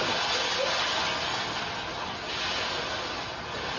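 Swimming-pool water splashing: a sudden splash at the start, then a hissing rush of spray that fades away over about two seconds.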